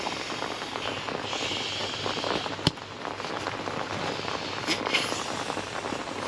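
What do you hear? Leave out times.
A man blowing by mouth into the valve of an inflatable catfish buoy.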